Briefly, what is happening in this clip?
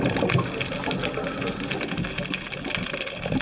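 Muffled underwater rumbling with scattered crackling clicks, picked up by a submerged camera.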